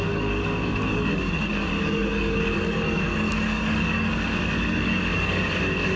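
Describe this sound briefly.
Ford Mustang race car's engine at racing speed, heard from inside the car: the pitch climbs repeatedly and drops back as it is driven hard through the gears and corners.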